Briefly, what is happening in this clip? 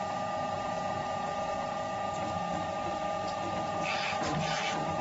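Prusa MK4 3D printer fitted with a homemade screw-type pellet extruder, printing the first layer of a part: a steady motor whine, with brief louder rasps several times.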